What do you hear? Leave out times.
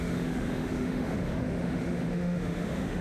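Steady low hum of a berthed car ferry's onboard machinery heard on the open deck, with wind buffeting the microphone.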